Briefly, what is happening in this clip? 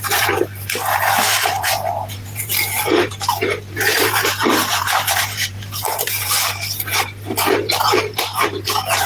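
Metal spoon scraping and crunching into a heap of powdery freezer frost, scooping it up in many quick, gritty scrapes and clicks.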